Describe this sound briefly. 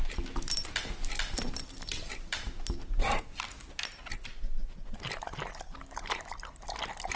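A dog eating and lapping from a cup.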